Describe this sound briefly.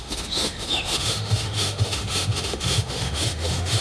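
Handmade wooden bucksaw cutting through a fallen log, in steady back-and-forth strokes.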